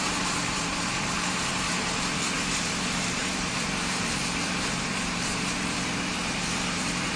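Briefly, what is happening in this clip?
Truck engine running steadily at constant speed, with a steady hiss of water spraying from a fire hose onto a smouldering hay bale.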